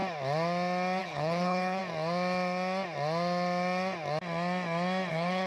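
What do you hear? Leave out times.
Stihl 382 two-stroke chainsaw running at high revs while rip-cutting a log lengthwise, the chain throwing sawdust. The engine pitch keeps dipping and recovering as the chain bites under load.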